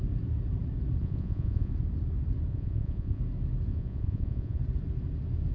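Steady low rumble of a car on the move, heard from inside the cabin: engine and tyre noise with a faint constant hum.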